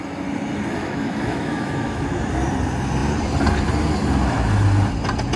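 Jeep Wrangler engine accelerating under load as it drives forward, yanking a stuck two-wheel-drive Toyota pickup out on a kinetic recovery rope. The engine grows louder as it comes closer, loudest about five seconds in.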